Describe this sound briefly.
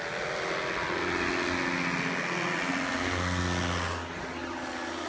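Paramotor engine and propeller flying low past, growing steadily louder.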